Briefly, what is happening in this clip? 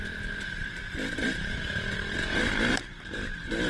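KTM 300's two-stroke enduro engine under way, revving up and down again and again as the throttle is worked.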